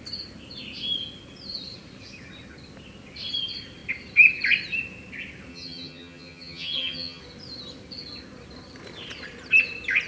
Ayn Hamran, Dhofar, Oman - birds at sunrise
small part of the dawn chorus in Ayn Hamran.
عمان, 14 January 2014